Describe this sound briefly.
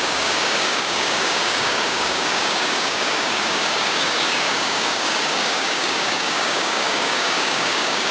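A tall waterfall rushing steadily, a dense unbroken roar of falling water.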